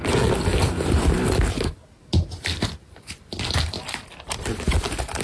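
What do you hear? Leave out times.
Rustling and knocking of things being handled and packed into a black zip-top handbag: a wallet, cosmetics and plastic photocard holders, in several bursts with a couple of sharp clicks.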